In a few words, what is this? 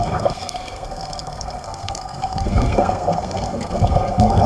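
scuba bubbles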